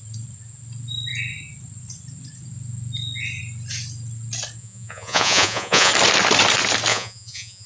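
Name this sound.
bird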